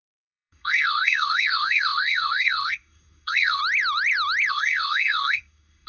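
Fire-Boltt Artillery smartwatch's SOS alarm siren sounding loudly from its small speaker, starting about half a second in: a fast warble that rises and falls about three times a second, in bursts of about two seconds with short gaps between them.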